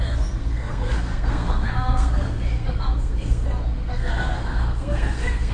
Shuangxi, New Taipei City - Ordinary train